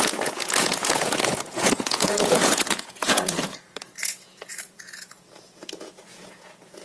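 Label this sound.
chip bag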